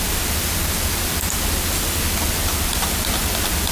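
A few faint computer mouse clicks, one about a third of the way in and several close together near the end, over a low steady hum.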